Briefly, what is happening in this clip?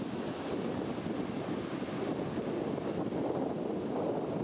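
Ocean surf breaking and washing on a beach, a steady rushing noise, with wind buffeting the microphone.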